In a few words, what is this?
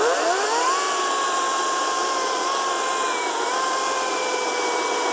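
chainsaw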